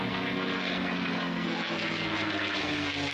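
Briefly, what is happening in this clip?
P-51D Mustang's Rolls-Royce Merlin V-12 engine and propeller running at high power in aerobatic flight.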